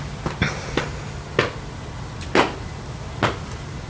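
A handful of sharp, irregular clicks or taps, about six in four seconds, the loudest a little past halfway, over a faint steady low hum.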